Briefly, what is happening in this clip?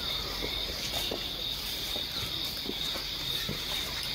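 Insects chirring: a steady, faint, high-pitched drone, with a few soft clicks over it.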